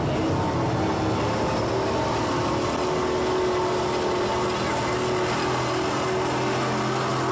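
Ford Super Duty pickup's engine running hard at steady revs under heavy load while it pulls a weight-transfer sled.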